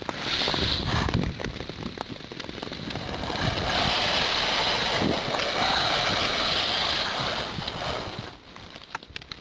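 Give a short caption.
Ice skate blades gliding and scraping over natural lake ice, with a dense crackle.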